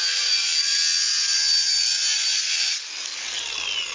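Milwaukee cordless angle grinder cutting a white finishing cover to length, its disc running with a steady high whine over a gritty hiss. About three seconds in the cut ends and the whine falls as the disc spins down.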